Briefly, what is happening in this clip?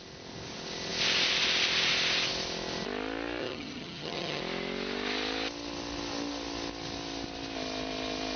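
Kawasaki Ninja 300's parallel-twin engine running under way, heard from the bike-mounted camera.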